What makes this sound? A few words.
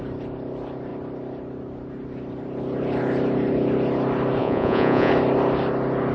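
truck engine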